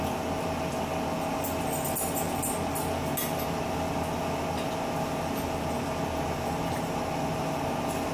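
Metal forks clinking and scraping on dinner plates as people eat, a few sharp clinks with one louder one a little before three and a half seconds in, over a steady appliance hum.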